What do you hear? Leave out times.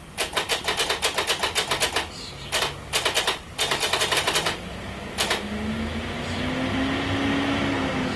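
Several single clicks.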